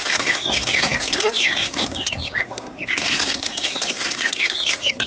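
A brood of young chicks peeping: many short, quick, falling peeps overlapping one another, with scuffling among them as a hand reaches into the box.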